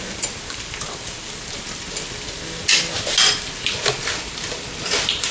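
Light scattered clicks and taps of utensils against cookware, with two sharper clicks a little past the middle.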